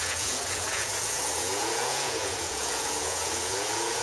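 Ariel Atom V8's engine idling, blipped up in pitch and back down around the middle, then settling back to idle.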